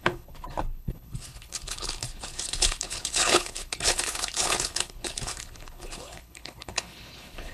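Foil wrapper of a Topps Chrome card pack being torn open and crinkled by gloved hands: several seconds of crackly tearing and crumpling that die down near the end.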